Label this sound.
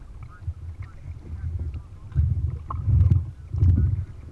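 kayak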